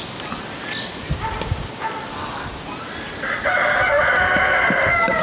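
A loud, drawn-out animal call lasting about two seconds. It comes in about three and a half seconds in and ends in a falling tail, after a few soft low knocks earlier on.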